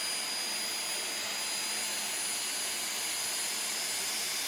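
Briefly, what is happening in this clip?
Jet car turbine engines running at the starting line: a loud, steady roar with a high, constant whine on top.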